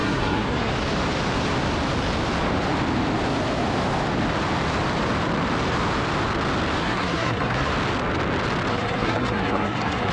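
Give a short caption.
Loud, steady rush of wind buffeting the microphone during wingsuit flight.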